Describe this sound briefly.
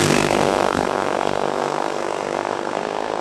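Racing mini bikes launching in a drag race.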